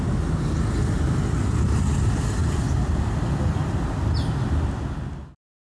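Loud, steady low rumble of outdoor background noise, likely from the phone recording at the scene, with no distinct events in it; it cuts off abruptly about five and a half seconds in.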